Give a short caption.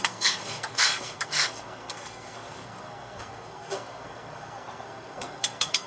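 Metal teppanyaki spatulas scraping and clinking on the steel griddle.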